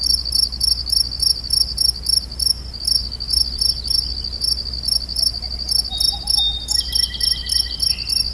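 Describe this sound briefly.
Crickets chirping steadily at dusk.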